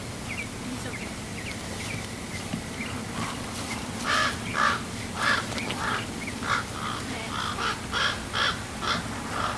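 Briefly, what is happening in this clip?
Cheetah calling.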